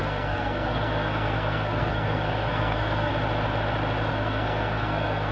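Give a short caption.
A tractor-loader-backhoe's engine running steadily, heard close up from the machine itself.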